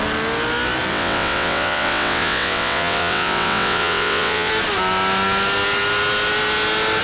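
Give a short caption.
Honda CBR1000 inline-four sportbike engine heard from on board at full throttle.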